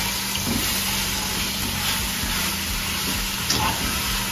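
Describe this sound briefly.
Ground beef sizzling in hot oil in a cooking pot: a steady hiss, with light scrapes and clicks of a spoon as the meat is stirred and broken up.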